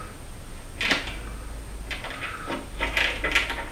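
Light clicks and taps of small metal hardware being handled: a quarter-inch bolt and flat washer being fitted to a wooden board. There is one short clink about a second in and a small cluster of them around three seconds in.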